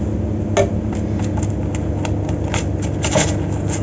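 Silicone pastry brush dabbing and stroking oil onto the crusts of freshly baked bread rolls: soft, scratchy brushing with faint ticks, and two louder taps, about a second in and past three seconds.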